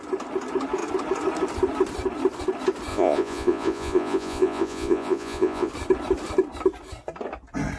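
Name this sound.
diesel engine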